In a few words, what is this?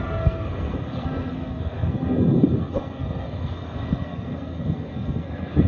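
truck engine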